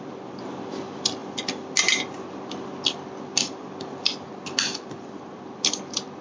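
Close-up eating sounds of someone eating snail curry and rice by hand: irregular sharp wet clicks and smacks from the mouth and the snail shells, starting about a second in, with a longer, louder burst near the end. A steady low hum runs underneath.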